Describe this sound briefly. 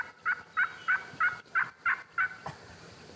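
Turkey yelping.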